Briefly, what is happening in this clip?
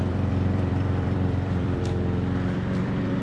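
Old Hecht walk-behind lawn mower running steadily with a constant engine hum.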